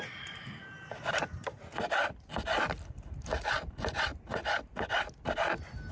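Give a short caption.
Kitchen knife chopping raw liver on a wooden cutting board.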